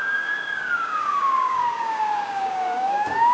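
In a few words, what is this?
siren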